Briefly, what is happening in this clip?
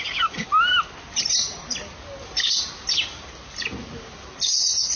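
Baby macaque calling.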